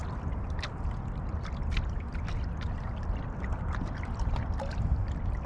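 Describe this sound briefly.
Small water splashes and trickles lapping irregularly against a kayak's hull, over a steady low wind rumble on the microphone.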